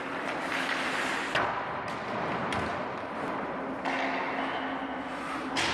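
Ice-hockey skates scraping and carving on rink ice, with sharp knocks of stick and puck, the loudest a little over a second in. A steady low hum runs underneath.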